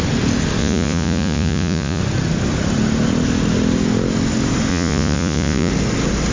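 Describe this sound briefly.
Motorcycle riding through city traffic, heard from the rider's seat: its engine runs with a note that rises and falls a little, under a steady low rumble of road and wind noise.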